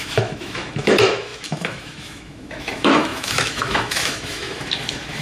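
Cardboard shipping box being cut open and its flaps pulled back. There are sharp knocks and clinks about a second in and again about three seconds in, with cardboard scraping and rustling between them.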